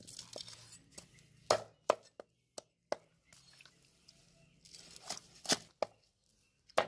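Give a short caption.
Large knife chopping fish on a round wooden log chopping block: a dozen or so sharp, irregular knocks of the blade striking the wood, with quieter cutting and scraping between them.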